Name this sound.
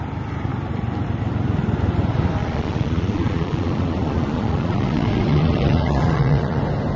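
road traffic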